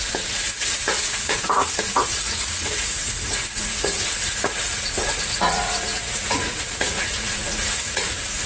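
Garlic and onion sizzling in hot oil in an aluminium wok, with a wooden spatula stirring and scraping against the pan in short, irregular strokes over a steady frying hiss.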